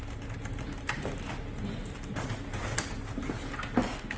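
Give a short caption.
Scattered small clicks and knocks of plastic wire connectors being unplugged from a ceiling cassette air conditioner's control board, over a steady low hum.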